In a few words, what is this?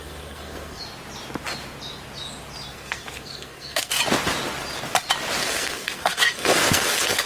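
footsteps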